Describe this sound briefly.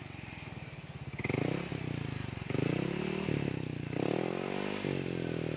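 Yamaha NMAX scooter's single-cylinder four-stroke engine running through an SKR aftermarket 'standar racing' muffler, a stock-looking silencer. It idles between about ten quick throttle blips.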